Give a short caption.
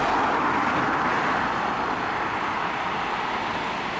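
A fire engine's engine running in its bay, swelling and fading.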